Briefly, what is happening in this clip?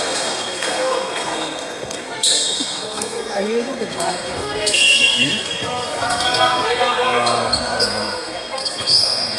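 Players' voices and calls echoing in a large gymnasium, with a volleyball being bounced and struck and short high squeaks from sneakers on the hardwood floor.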